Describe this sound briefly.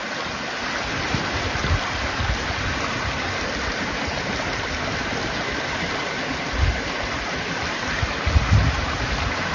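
Hot-spring water running and trickling over rocks in a shallow channel, a steady watery rush.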